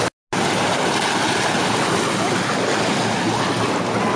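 Steady sea surf and wind noise on the microphone, cut to silence for a moment just after the start where one outdoor recording gives way to the next.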